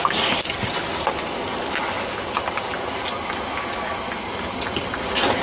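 Leaves and twigs rustling and brushing against the camera as it is pushed through undergrowth, with a few sharp snaps and cracks, the loudest about two seconds in.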